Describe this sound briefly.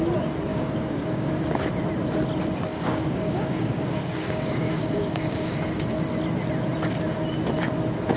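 Steady, unbroken high-pitched chorus of insects, crickets or cicadas, with a faint steady low hum beneath it.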